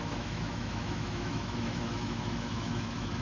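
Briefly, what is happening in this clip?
New Holland FP230 pull-type forage harvester chopping standing corn for green chop, heard together with the tractor pulling it. The two make one steady mechanical hum with a constant low tone throughout.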